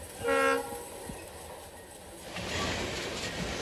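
A locomotive horn gives one short blast about half a second in. From about two and a half seconds the rolling noise of the covered hopper cars on the rails grows louder as they pass close by.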